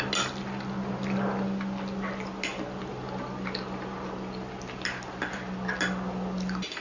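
A fork clinking and scraping against a plate, with a handful of sharp clicks, while spaghetti is eaten with soft chewing and slurping sounds. A steady low hum underneath stops suddenly near the end.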